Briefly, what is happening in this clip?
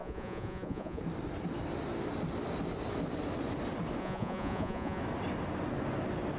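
Steady engine and road noise of a moving vehicle, with wind rushing over the microphone.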